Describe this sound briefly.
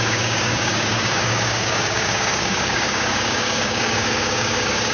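FINIC palm fruit thresher running steadily under power: a continuous, even engine-and-machine drone.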